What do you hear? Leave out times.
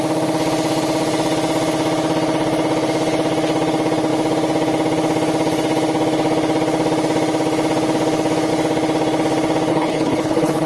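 Air compressor running with a steady hum, with the steady hiss of compressed air through a spray gun as it sprays black paint.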